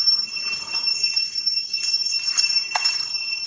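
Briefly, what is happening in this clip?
A steady high-pitched insect drone, with scattered light rustles and clicks of dry leaf litter as macaques move and forage over it.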